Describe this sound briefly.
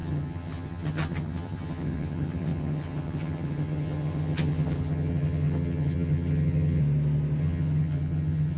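Tractor engine running, heard from inside the cab.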